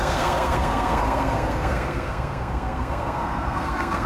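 Road traffic: a passing vehicle whose noise swells to its loudest about a second in and then slowly fades.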